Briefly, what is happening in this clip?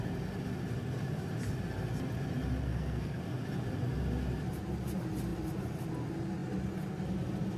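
Metal ladle and spatula clinking now and then against a steel wok and a plate as fried rice is scooped out and served, over a steady low kitchen rumble.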